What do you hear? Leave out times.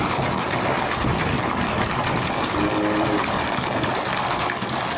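Steady rushing and splashing of water in an aquarium seal pool, with short pitched voice-like sounds now and then.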